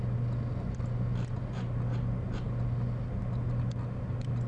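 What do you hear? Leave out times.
Steady low hum from the recording setup.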